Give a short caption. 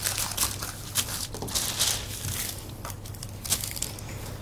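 Scissors cutting through thin tissue paper.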